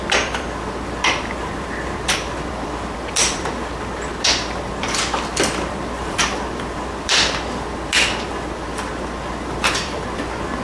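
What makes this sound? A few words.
click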